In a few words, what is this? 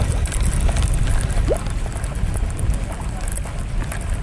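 wind noise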